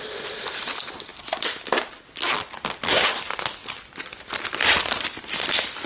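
Plastic shrink wrap crinkling and tearing as it is cut and pulled off a cardboard box, in irregular crackles with a few sharper snaps.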